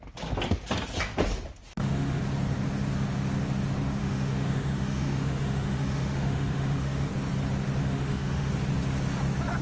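A few loud short bursts, then, after a sudden change about one and a half seconds in, a motorboat's engine running steadily with an even low hum under the constant rush of water behind the boat. Voices come in near the end.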